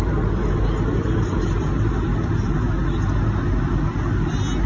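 Steady cabin noise of a jet airliner climbing after takeoff: a deep rumble and rushing roar from the turbofan engines and airflow, heard inside the cabin at a window seat beside the engine.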